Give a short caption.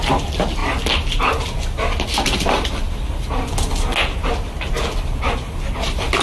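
Two pit bull–cross dogs barking, yipping and whimpering excitedly while they play at chasing. The calls are short and irregular.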